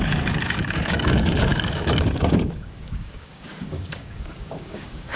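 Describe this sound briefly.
Johnson 35 hp two-stroke outboard motor being started.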